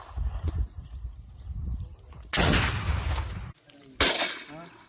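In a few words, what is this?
grenade launcher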